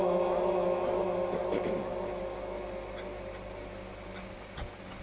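The last held note of Quran recitation dying away through the PA system's echo, fading slowly over several seconds. A faint low hum remains, with a single soft click about four and a half seconds in.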